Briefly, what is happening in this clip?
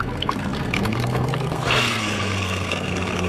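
Coffee machine dispensing espresso-blend coffee into a foam cup.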